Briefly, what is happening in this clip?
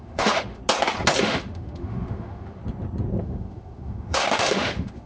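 Pistol fire: about eleven single shots at an irregular pace, some in quick pairs and one quick run of three, each with a short ringing tail.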